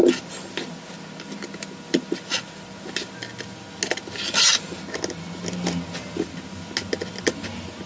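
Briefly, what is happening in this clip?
Small repair tools and parts clicking, tapping and scraping on an opened phone's frame and the work mat in irregular sharp ticks, denser in places.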